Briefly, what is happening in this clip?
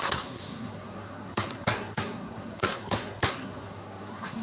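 Knuckles tapping a freshly baked loaf of bread, a series of irregular knocks in small clusters. This is the test for hollowness that shows the bread is fully baked.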